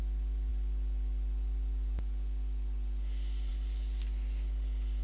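Steady low electrical mains hum with its row of overtones. A single click comes about two seconds in, and a faint hiss follows about a second later.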